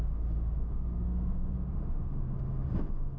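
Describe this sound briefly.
Mercedes-Benz Sprinter van's diesel engine and road noise while driving, heard from inside the cab, the engine note shifting up and down now and then with speed and gear changes.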